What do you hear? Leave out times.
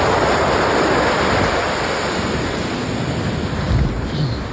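Ocean surf breaking and washing up a sandy beach, with wind buffeting the microphone.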